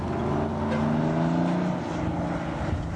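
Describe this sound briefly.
Diesel engines of a grain-hauling semi, a grain truck and a Case IH combine driving past on a road, their engine pitch rising and falling several times as they pull away.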